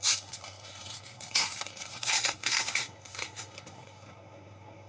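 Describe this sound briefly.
Foil trading-card packs being torn open and crinkled, and cards shuffled and tapped down on the table, in an irregular string of crackles and taps. A steady low hum runs underneath.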